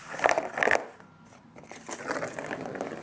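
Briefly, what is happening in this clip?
Cat playing with a circular plastic track toy.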